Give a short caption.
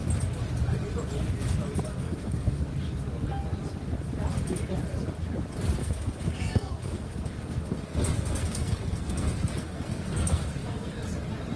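Inside a moving city transit bus: the steady low rumble of the engine and drivetrain with road noise, and scattered rattles and clicks from the cabin.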